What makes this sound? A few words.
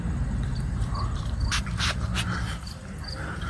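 oil pouring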